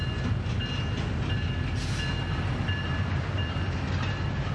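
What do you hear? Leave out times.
Freight train passing close by.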